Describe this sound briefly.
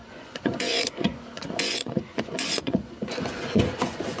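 Ratchet wrench on an extension clicking in short runs with pauses as it backs out the upper 13 mm bolt of a steering column shaft.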